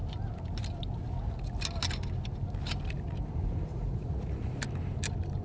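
Scattered faint metal clicks and light water sounds as hands handle a steel foothold trap and its bracket on a stake in shallow water, over a low steady rumble.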